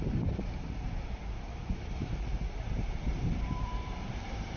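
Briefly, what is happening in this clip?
GWR Class 43 HST diesel power car approaching through the station and passing at close range.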